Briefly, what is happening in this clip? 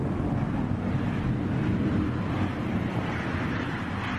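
Boeing 737-700 airliner's CFM56-7 jet engines running loud on its landing roll down a wet runway.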